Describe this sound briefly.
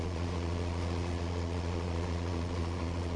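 Large sawmill band saw running with a steady low hum that does not change, while a wide wooden slab is sawn on the carriage.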